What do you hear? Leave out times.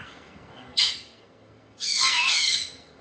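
African grey parrot calling. It gives a series of short, evenly spaced whistled notes.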